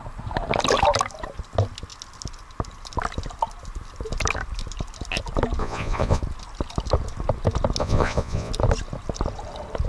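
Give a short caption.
Water sloshing and bubbling around an action camera as it dips from the sea surface to underwater, heard muffled through the camera housing. Many small clicks run throughout.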